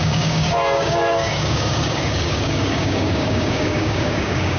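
Two CSX GE Dash-8 diesel locomotives running past with a low engine drone and a short horn blast about a second in, followed by the double-stack container cars rumbling by with wheels clattering over the rails.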